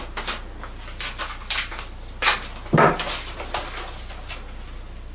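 Blue painter's tape pulled off the roll in several short rips and pressed onto a glass mirror, with one louder knock about two and a half seconds in.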